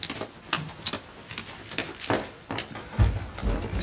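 Scattered light clicks and taps of tableware at a dining table set with plates and glasses, with a low thump a little after three seconds in.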